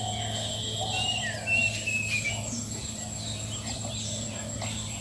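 Birds chirping and calling, with a run of short high whistled notes in the first half, over a steady low hum.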